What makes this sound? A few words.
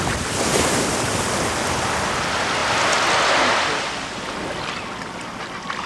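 waves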